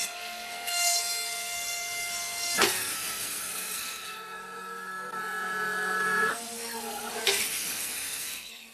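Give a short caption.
Woodworking power tools, a miter saw and a jointer-planer, running and cutting pine boards: a steady motor whine with the rasp of wood being cut.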